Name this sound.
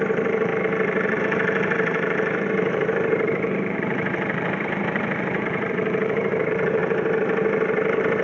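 outboard motor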